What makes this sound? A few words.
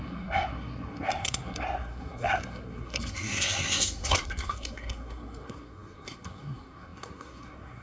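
dog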